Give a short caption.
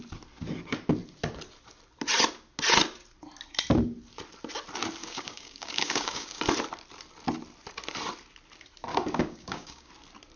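Sealed trading-card hobby boxes being handled and unwrapped: plastic shrink wrap crinkling and tearing in two longer stretches, with cardboard boxes knocking and tapping on the table many times in between.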